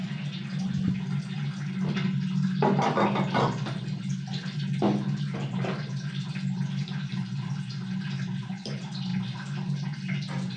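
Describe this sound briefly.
A steady rushing noise throughout, with a few light clicks and knocks as green bell peppers and a spoon are handled while the peppers are stuffed.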